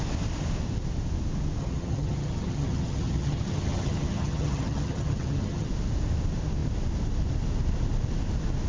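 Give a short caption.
Storm surf on a sand beach in a very rough sea: waves breaking and washing up the shore in foam, a steady loud rush, with gale wind buffeting the microphone as a low rumble.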